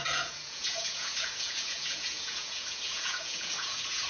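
Kitchen faucet running into the sink as hands are rinsed under it. The flow starts suddenly, runs as a steady rush, and stops near the end.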